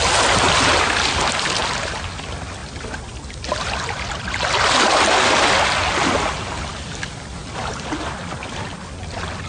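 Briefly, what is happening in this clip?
Small, gentle sea waves lapping onto a sandy beach.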